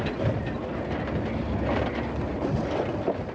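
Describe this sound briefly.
A vehicle driving slowly over a rough, bumpy road, heard from inside: a steady low rumble with scattered small knocks and rattles.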